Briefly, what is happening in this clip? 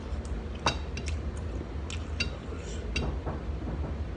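Eating at a table.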